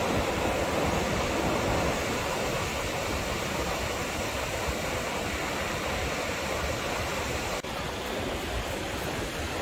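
Steady rushing noise of ocean surf breaking on a beach, mixed with wind on the microphone. It dips briefly about seven and a half seconds in, then carries on.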